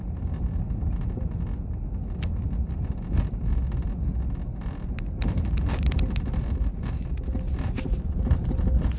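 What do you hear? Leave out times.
Road noise inside a van driving over a bumpy sand-covered road: a steady low rumble from the tyres and body, with many small knocks and jolts from the bumps.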